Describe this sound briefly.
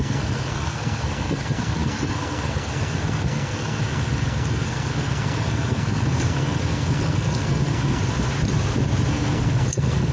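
Steady din of road traffic and motor engines in the background, a constant low rumble with no single event standing out.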